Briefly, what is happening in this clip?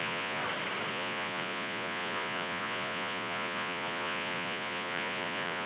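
Heavy monsoon rain pouring down steadily, an even hiss of water falling on lawn and hard surfaces.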